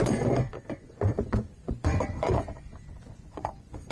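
A series of irregular knocks and clinks, some in quick clusters, with short quiet gaps between.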